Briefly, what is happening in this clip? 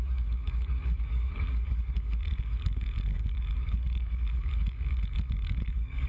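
Wind rumbling steadily over the microphone of a bike-mounted camera on a fast road-bike descent. Underneath is a fainter hiss of tyres on wet asphalt.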